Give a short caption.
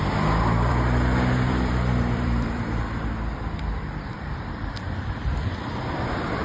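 Road traffic: several cars passing one after another, their tyre noise swelling and fading.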